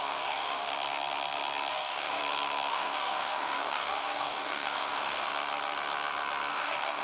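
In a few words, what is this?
impact driver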